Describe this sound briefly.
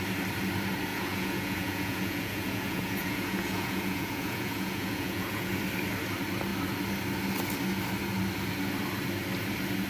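A steady mechanical hum that stays level throughout, with a few faint ticks.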